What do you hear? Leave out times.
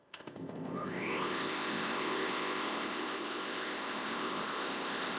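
Electric stand mixer switched on with a click of its speed knob.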